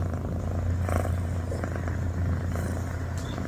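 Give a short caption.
British Shorthair kitten purring steadily, a faint low rumble.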